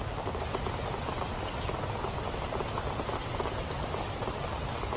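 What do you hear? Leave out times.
Steady rain falling, a constant even hiss of many small drop impacts that does not change.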